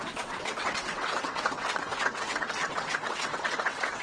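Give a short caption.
Applause from a room full of people: many hands clapping.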